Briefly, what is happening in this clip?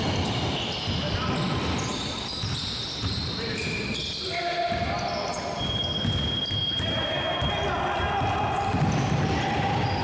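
Basketball bouncing on a hardwood gym floor during play, with players' voices calling out, echoing in a large hall.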